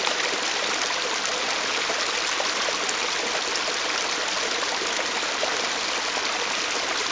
Lithuania, Utena, at the fallen branches